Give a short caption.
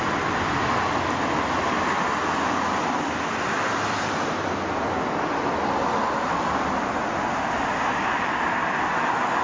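Road traffic: cars passing on a multi-lane street, a continuous rush of tyres and engines.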